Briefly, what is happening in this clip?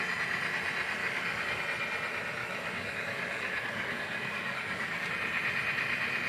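N scale model train running on track: an Atlas GP39-RN diesel locomotive pulling passenger cars, with a steady whir from its small motor, gearing and wheels on the rails.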